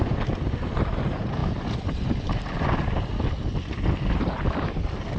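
Wind buffeting the microphone on a fast downhill mountain-bike descent, with a continual clatter of short knocks and rattles from the bike over rough ground.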